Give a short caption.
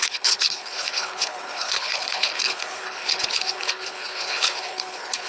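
Digging shovel blade chopping and scraping into packed soil, with irregular sharp scrapes and knocks as clods are loosened and lifted out of the hole.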